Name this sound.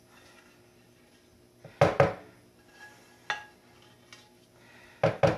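saucepan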